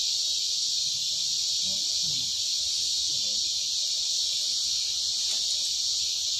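Dense chorus of insects making a steady, loud, high-pitched buzz.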